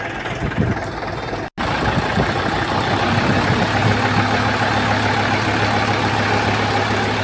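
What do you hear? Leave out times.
Diesel engine of heavy earthmoving machinery running steadily, with scattered metallic clanks and knocks.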